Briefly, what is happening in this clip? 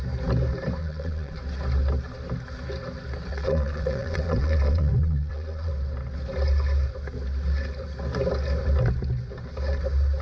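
Water rushing and splashing against the hull of a fast-sailing outrigger canoe, with a heavy, uneven low rumble.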